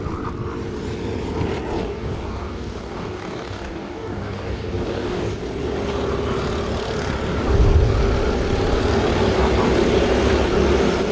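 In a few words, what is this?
kart engine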